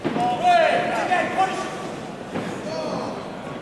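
A man's raised voice shouting from cageside, starting about half a second in and lasting about a second, over the murmur of the crowd in the hall. The crowd murmur carries on more faintly after the shout.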